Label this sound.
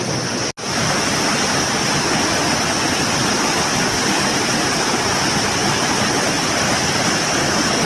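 river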